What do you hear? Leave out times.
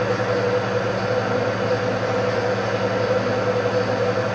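Steady low electrical or mechanical hum over a faint hiss.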